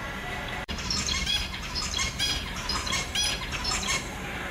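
Finches calling in short, quick chirps, several a second. The calls are soft at first, then louder and busier from about a second in, after a brief dropout.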